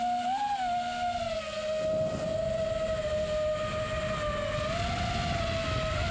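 FPV racing quadcopter's electric motors and propellers whining, the pitch shifting up and down with the throttle, heard from the camera on board. About two seconds in, a low rush of air noise joins as it climbs over the treetops.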